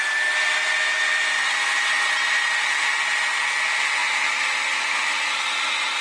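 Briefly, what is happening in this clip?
Yonanas frozen treat maker's electric motor running as frozen fruit is pushed through it and comes out as soft-serve. The whine is steady and shifts a little in pitch as it goes.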